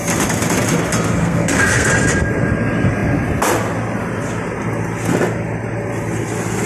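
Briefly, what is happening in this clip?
Gantry-type spot welding machine running.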